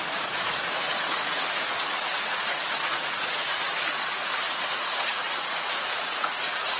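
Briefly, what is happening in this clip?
Hail falling steadily, a dense even hiss of many small pellets striking hard surfaces.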